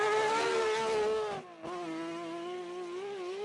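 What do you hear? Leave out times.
Lancia Stratos HF Group 4 rally car's Ferrari Dino V6 at full race pace.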